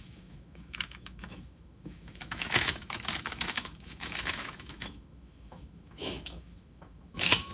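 Kitchen knife cutting through a pan of soft baked hermit bars on parchment paper: crinkling paper and scraping in irregular bursts, heaviest in the middle, with a sharp knock a little after 7 seconds in.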